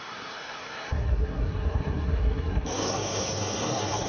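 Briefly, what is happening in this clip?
Saeco Aulika automatic coffee machine frothing and dispensing milk for a cappuccino.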